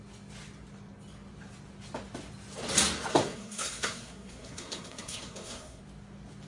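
Young raccoons scrambling and wrestling in a wire cage: scattered clicks and scuffles, with a cluster of louder knocks and rattles about two to four seconds in.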